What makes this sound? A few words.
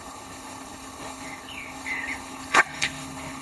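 air rifle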